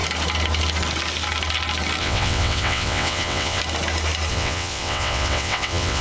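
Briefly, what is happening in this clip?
Railway vacuum track-cleaning machine running steadily, a constant mechanical noise over a strong low hum.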